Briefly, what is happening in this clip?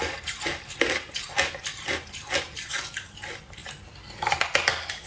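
Carbonated ice bitten and chewed close to the microphone: dense, crackly crunching in several bouts, with brief lulls between bites.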